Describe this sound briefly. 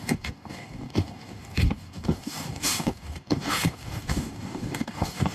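Scissors cutting packing tape on a cardboard shipping box, with cardboard scraping and rubbing and irregular sharp clicks as the flaps are worked open.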